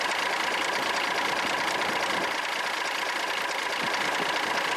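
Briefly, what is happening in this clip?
1977 Mack R-model truck's diesel engine running at idle, heard close up at the front of the engine by the belts and pulleys.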